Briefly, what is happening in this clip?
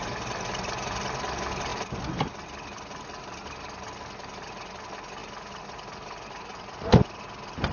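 The engine of a vintage Mercedes-Benz sedan idling steadily.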